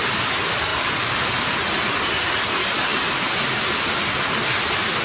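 A steady, even hiss, strongest in the high range, with no distinct knocks or cuts.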